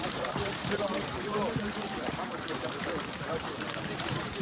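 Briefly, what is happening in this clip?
Indistinct voices of several people talking around a fishing boat.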